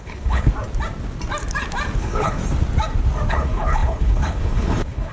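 A dog barking in a rapid string of short barks, about three a second.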